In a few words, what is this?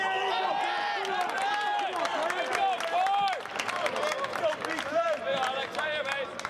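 tennis ball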